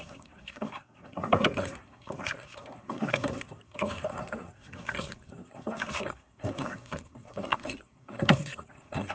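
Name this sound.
water lapping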